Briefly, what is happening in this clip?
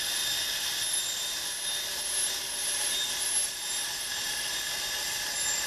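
Band saw running and cutting plywood along a marked curve: a steady, high-pitched machine whine with the cutting noise shifting slightly as the board is fed and turned.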